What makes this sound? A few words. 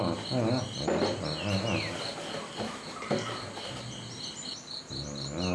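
insects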